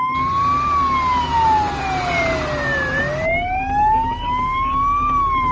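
Fire truck siren wailing: a slow rising and falling wail, climbing for about two seconds and dropping for about two, going through the cycle twice, over a steady low rumble.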